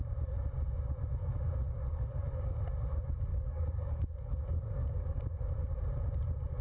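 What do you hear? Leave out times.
Wind rushing over the microphone of a handlebar-mounted camera on a road bicycle riding at speed: a loud, steady rumble.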